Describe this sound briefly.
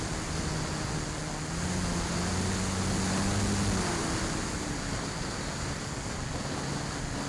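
Onboard sound of an FMS Bf-109 electric RC warbird in flight: a loud, steady rush of wind over the microphone, with the motor and propeller hum sliding down and up in pitch several times as the throttle is worked.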